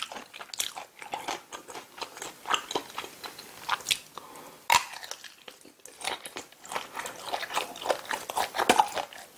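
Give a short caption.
Close-miked eating sounds: spaghetti in tomato sauce and a kielbasa sausage being bitten and chewed, a dense run of sharp, irregular wet mouth clicks.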